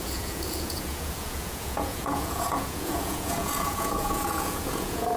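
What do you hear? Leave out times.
A basalt rock sample being put into a water-filled graduated cylinder.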